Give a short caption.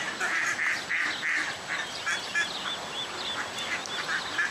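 A feeding flock of mallards calling.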